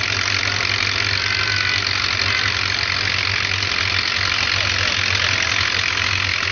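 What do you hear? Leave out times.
Antique farm tractor's engine running steadily under load as it pulls a weight-transfer sled in a slow-speed class, with an even low drone.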